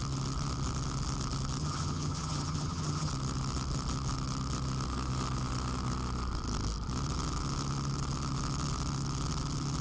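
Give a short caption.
Honda Transalp V-twin engine running while riding on the road, with wind and road noise and clicking from a rattling camera mount.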